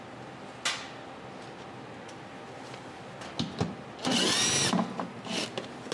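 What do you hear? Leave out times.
Scattered sharp clicks and knocks of hand tools and plastic underbody fasteners being worked loose under a car.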